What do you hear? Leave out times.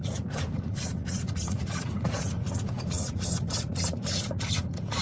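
Utility knife cutting and scraping the old, crumbling rubber sole away from a boot, in a quick series of short, sharp scraping strokes.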